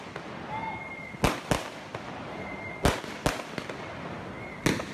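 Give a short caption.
Fireworks display.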